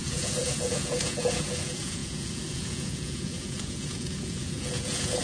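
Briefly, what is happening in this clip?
Asparagus spears sizzling in a frying pan on a gas hob, a steady frying hiss with small crackles as the pan is shaken to toss them.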